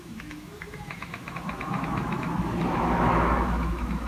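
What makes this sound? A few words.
remote control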